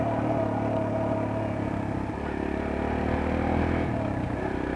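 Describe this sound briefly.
Kawasaki KLX140G's small air-cooled single-cylinder four-stroke engine running under way, its revs rising and falling.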